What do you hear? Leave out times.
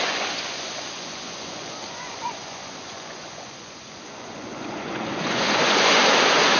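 Small sea waves washing up over sand at the water's edge, foam fizzing in the shallow swash.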